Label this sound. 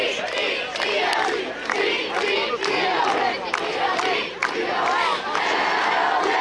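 crowd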